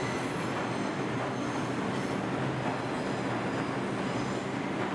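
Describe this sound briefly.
New York City subway train running into the station, with a steady rumble and the steel wheels squealing on and off against the rails.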